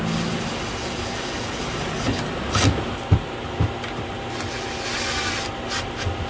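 Hand work on an inverter's cable terminals: rubbing and handling noise, with a few sharp knocks of a driver bit and metal cable lugs about two and a half to three and a half seconds in, as the terminal screws are fastened. A faint steady hum runs underneath.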